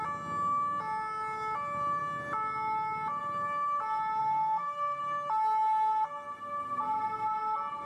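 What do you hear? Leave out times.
Ambulance two-tone siren, alternating steadily between a low and a high note, over city traffic noise as the ambulance approaches and passes.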